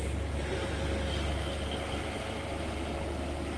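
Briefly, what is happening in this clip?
Heavy diesel trucks labouring past at close range.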